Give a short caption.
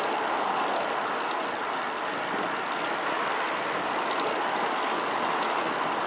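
Steady rush of highway traffic and road noise heard from a road bike riding along a busy highway.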